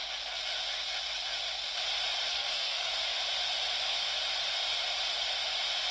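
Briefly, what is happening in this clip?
Amateur radio receiver hissing on a weak ISS voice downlink, with faint, unintelligible voices barely showing through the static.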